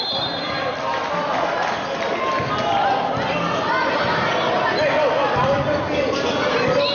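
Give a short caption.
Echoing gymnasium sound of a youth basketball game: spectators and players talking and calling out, with a basketball bouncing on the hardwood.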